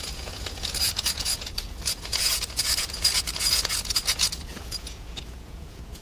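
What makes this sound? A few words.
engine parts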